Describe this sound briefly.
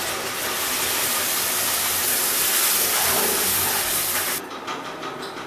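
Tomato purée hitting hot oil and fried onions in a kadhai and sizzling, stirred with a ladle.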